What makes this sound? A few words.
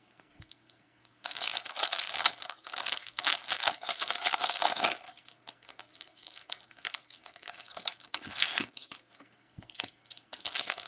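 card pack wrapper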